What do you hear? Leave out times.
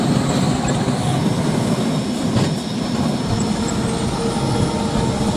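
Steady engine and road noise inside a moving bus cabin.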